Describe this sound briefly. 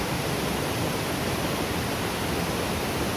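Water of a large, broad waterfall pouring down in a steady, unbroken rush.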